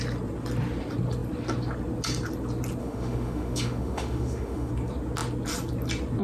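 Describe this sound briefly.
Person chewing and biting fried chicken: scattered short crunches and wet mouth clicks over a steady low electrical hum.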